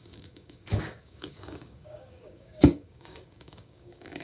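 Plastic glue bottle handled and squeezed over a plastic bowl: soft crinkling and rustling of plastic, with two short sharp cracks about two seconds apart, the second the louder.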